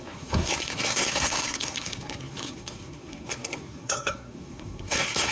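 A plastic bag of frozen mixed berries crinkling as it is handled. Around four seconds in there are a few sharp clicks, one with a short ring, as frozen berries drop into a glass.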